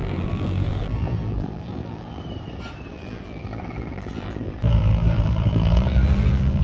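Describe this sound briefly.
Boat engines rumbling on the river.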